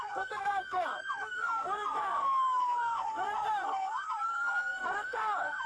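Several police car sirens sounding at once: a slow wail rising and falling, overlapped by rapid yelping sweeps repeating several times a second.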